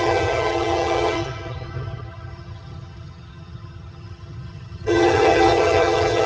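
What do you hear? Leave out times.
Approaching train's locomotive air horn sounding a chord in three blasts.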